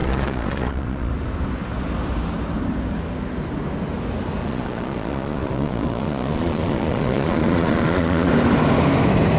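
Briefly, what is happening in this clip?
Heavy tractor-trailer hauling a Shinkansen car past at road speed: diesel engine and tyre noise on the road.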